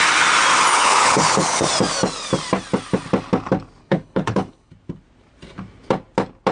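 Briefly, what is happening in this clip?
Drill press motor running.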